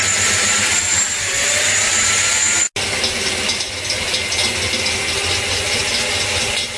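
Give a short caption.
Atlas Copco two-speed electric drill running with a twist bit boring into the hard steel wall of an LPG gas cylinder, enlarging pilot holes. The motor whine rises in pitch now and then as the load changes.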